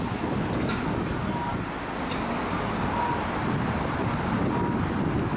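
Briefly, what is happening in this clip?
Steady road traffic rumble with wind on the microphone.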